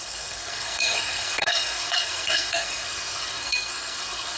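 Minced mutton sizzling in hot oil in an aluminium kadhai, a steady frying hiss, with about six sharp metal clinks of a utensil against the pan.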